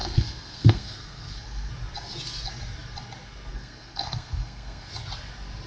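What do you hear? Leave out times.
Small clicks and brief rustles of hands and playing cards being handled on a wooden table.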